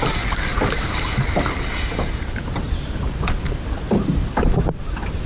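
Scattered small clicks and knocks of a spinning rod and reel being worked, over faint water lapping, with a few louder knocks about four and four and a half seconds in.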